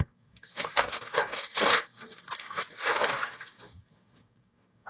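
Small catla fish being cleaned on a boti's curved iron blade: a rapid, irregular run of rough scraping strokes, then water splashing in a steel bowl as a fish is rinsed. A single sharp click comes just before the scraping.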